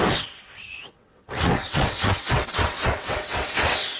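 Imitated bird flight sound acting out the parrot flying away: a short burst, then a run of quick flutter pulses, about four a second, under a high steady whistle that falls in pitch near the end.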